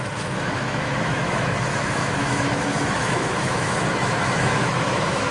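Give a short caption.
Caterpillar 330F excavator's diesel engine running steadily under hydraulic load while its grapple tears out a thuja hedge, with wood cracking and splintering throughout.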